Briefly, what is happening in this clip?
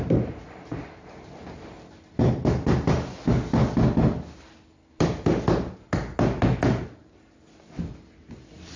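Packing noises.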